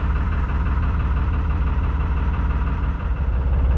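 Narrowboat's diesel engine running steadily while cruising, a low even beat.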